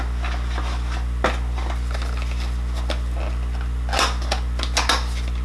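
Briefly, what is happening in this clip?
Plastic makeup cases being handled: a few scattered clicks and taps.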